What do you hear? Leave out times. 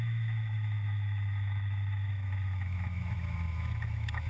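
Aventura amphibious ultralight's pusher engine running steadily at high power while its hull skims across water, with the hiss of spray along the hull.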